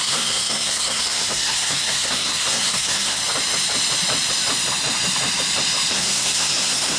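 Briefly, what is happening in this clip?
Steam traction engines letting off steam.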